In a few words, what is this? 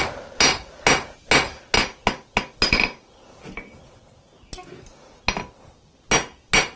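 hammer on anvil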